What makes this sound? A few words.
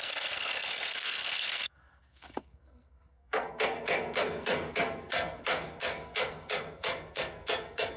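hammer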